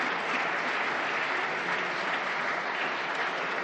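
Parliamentary deputies applauding: a steady wash of many hands clapping that begins to fade near the end.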